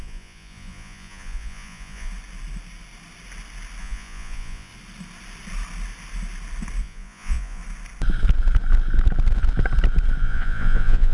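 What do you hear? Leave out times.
A mountain bike running fast down a rough dirt trail, heard through a body-mounted action camera: wind buffeting the microphone over the rumble of tyres on dirt and rock, with frequent knocks and rattles from the bike and a steady high whir in the loudest stretches.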